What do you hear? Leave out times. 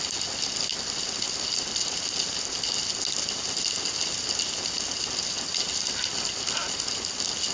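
Underwater ambience: a steady, high, fine crackling hiss with scattered sharp clicks.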